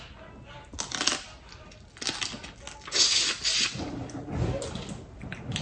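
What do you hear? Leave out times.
Boiled crawfish shells being cracked and peeled by hand, with wet sucking and chewing at the mouth, in short irregular crackling bursts.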